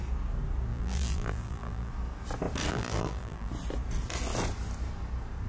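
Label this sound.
paper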